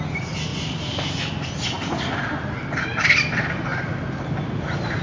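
A run of short, shrill animal calls, the loudest about three seconds in.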